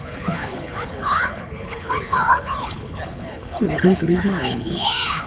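High-pitched voices squealing in rising and falling glides, with an adult voice speaking briefly in the second half.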